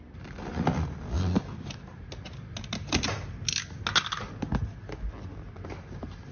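A taped delivery box being opened by hand: tape pulled away and the box and its flaps handled, in a series of sharp tearing and rustling sounds starting about half a second in.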